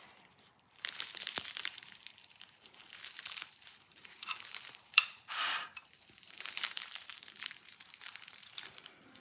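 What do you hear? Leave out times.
Crisp, flaky crust of a baked layered cheese börek crackling in several separate bursts as it is broken into.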